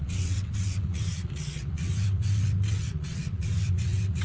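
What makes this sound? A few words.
spray can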